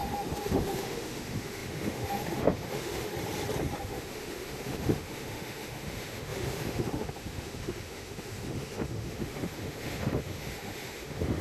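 Hurricane-force wind and driving rain buffeting the microphone in a steady rushing roar, with a thin high whistle coming and going in the gusts and scattered sharp knocks.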